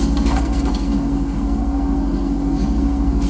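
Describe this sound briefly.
Steady electrical hum in a kitchen, broken by a few soft rustles and clicks as a printed paper recipe sheet is handled.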